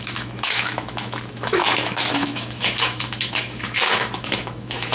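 Foil wrapper of an Upper Deck hockey card pack crinkling and crackling as it is handled and torn open, in a run of sharp crunches.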